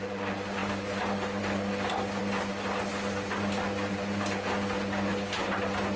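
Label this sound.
washing machine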